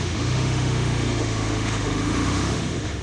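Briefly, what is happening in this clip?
Scattered clicks and knocks.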